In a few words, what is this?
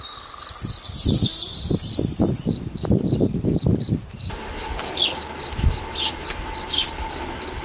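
chirping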